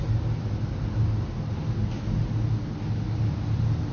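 A steady low rumble, with a faint tap about two seconds in.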